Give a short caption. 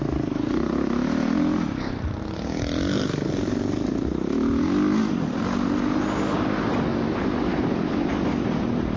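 Motocross dirt bike engine running on a lap of a dirt track, its pitch rising and falling as the throttle opens and closes. Heard from an onboard camera.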